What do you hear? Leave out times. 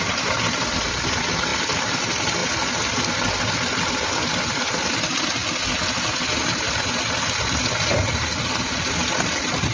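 Pinakbet vegetables sizzling in a frying pan, a steady hiss.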